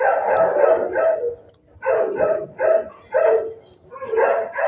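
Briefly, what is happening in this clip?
Dog barking in repeated volleys of several quick barks each, with short pauses between them.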